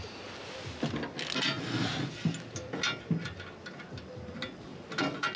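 Small metal air fittings and parts being handled and fitted together: scattered clicks and clinks with some rustling, then a quick flurry of clicks near the end.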